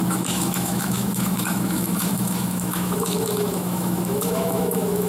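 Close-up chewing of smoked turkey leg meat, quiet, with scattered small mouth clicks over a steady low hum.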